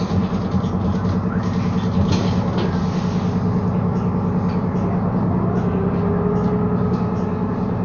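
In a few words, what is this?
bus engine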